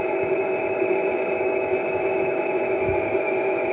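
AEG bench drill press running free, its electric motor and spindle giving a steady whirring hum with several fixed tones.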